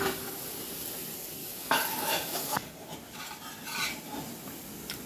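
A steel spatula scraping the frying pan and clinking as shallow-fried kababs are lifted out onto a ceramic plate. The loudest scrape comes about one and a half seconds in, with another about three and a half seconds in. Under it the hot oil in the pan sizzles faintly.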